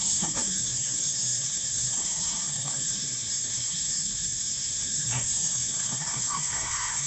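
Steady high-pitched drone of insects in the forest. Faint calls rise and fall briefly about one and a half seconds in and again near the end.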